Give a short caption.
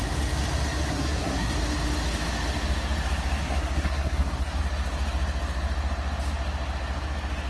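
BNSF diesel freight locomotives passing close by.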